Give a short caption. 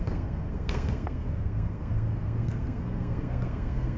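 City street ambience: a steady low hum of traffic with sharp clicks and taps scattered at irregular intervals.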